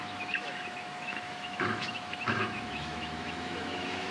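A basketball bouncing on an outdoor court: a couple of sharp knocks near the start and a few duller thuds later, with birds chirping and a faint steady whine throughout.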